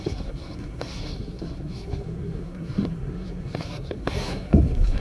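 Light splashes of water and small knocks against a kayak hull while a trout is held in the water beside it, over a steady low hum. A louder knock comes near the end.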